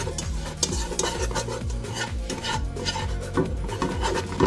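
Wire whisk stirring a thick butter-and-flour roux in a nonstick pot, its wires scraping and tapping the pan in quick, uneven strokes.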